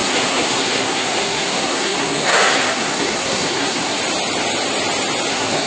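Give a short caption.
Ship's wake churning and rushing behind the stern: a steady rushing noise.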